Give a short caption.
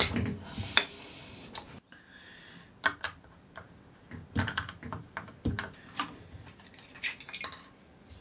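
A small black plastic USB volume dial being taken apart: irregular clicks, taps and knocks of the plastic housing halves, a screwdriver and small screws on a wooden workbench, with a few short scraping stretches.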